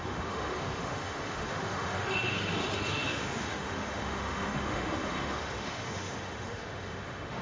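Steady road traffic noise that swells and fades in the middle, with a short high-pitched toot about two and a half seconds in.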